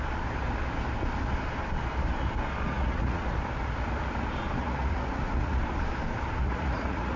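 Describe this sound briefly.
Steady background noise with a low rumble, unchanging throughout and with no distinct events.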